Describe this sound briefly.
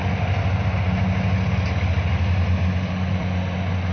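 Kubota DC-70 combine harvester running as it cuts rice.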